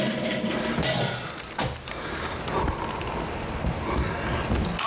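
Scattered knocks and clunks of a small step stool being set down and climbed onto, six or so separate hits. A cordless drill starts up right at the end to drive a screw into the wall through an MDF panel.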